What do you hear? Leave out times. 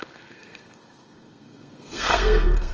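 A brief clatter of tools being handled in a tool bag.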